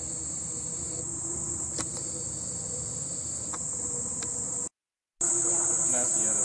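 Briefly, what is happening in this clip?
Continuous high-pitched chorus of insects trilling steadily in summer vegetation.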